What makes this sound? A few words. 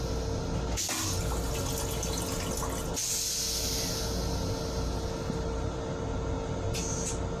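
toilet flush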